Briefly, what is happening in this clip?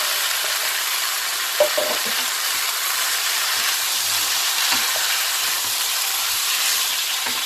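Gochujang-marinated pork and vegetables sizzling in a frying pan over high heat as a wooden spatula stirs and tosses them.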